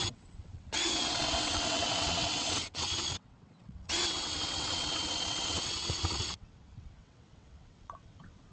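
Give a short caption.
Power drill boring a spade bit into a wooden 4x4 block.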